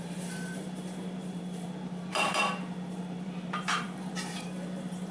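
Cookware clattering as a spatula and utensils knock against a kadai on the stove: a sharp double clank about two seconds in, then two lighter knocks, over a steady low hum.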